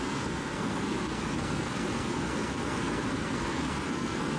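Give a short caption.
Whitewater rapids and falls on a brook, water churning over rock ledges: a loud, steady rush of moving water with no let-up.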